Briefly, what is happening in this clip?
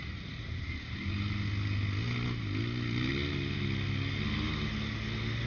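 Side-by-side UTV engine running steadily on a rough trail.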